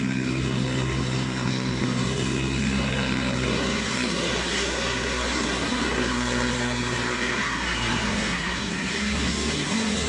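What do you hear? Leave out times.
Light bush plane's piston engine and propeller running at taxi power as the plane turns on a gravel bar.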